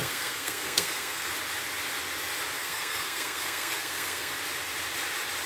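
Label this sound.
room tone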